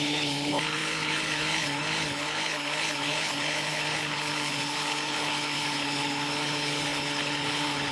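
Small petrol engine of a mini rotary tiller running at high speed under load, its pitch wavering slightly as the tines dig through hard, uncultivated soil.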